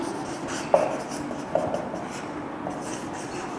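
Marker pen writing on a whiteboard: faint strokes with a few short, sharper strokes about a second apart.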